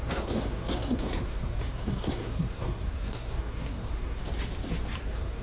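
Irregular light clicks, taps and rustles of a flat-panel TV's plastic bezel and metal frame being handled and worked apart, about one or two sharp ticks a second, over a faint steady high whine.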